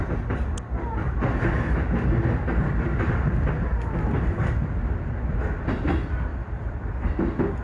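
JR Nambu Line electric commuter train running on the rails, heard from inside the front car: a steady rumble of wheels on track with irregular clacks as the wheels cross rail joints and points.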